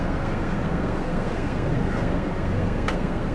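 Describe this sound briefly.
Steady engine and road noise inside a moving bus.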